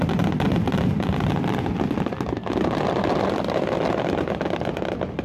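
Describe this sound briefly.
Fireworks barrage.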